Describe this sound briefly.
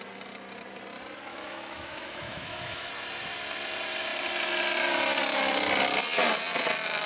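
Two-stroke MVVS 26cc petrol engine and propeller of a radio-controlled Yak 54 aerobatic model plane in flight, its pitch rising and falling as the plane manoeuvres.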